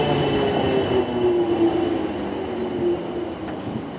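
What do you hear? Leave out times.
Electric multiple unit passing along the platform, its motors whining in several tones that slowly fall in pitch as the train slows, under the rumble of its wheels on the rails.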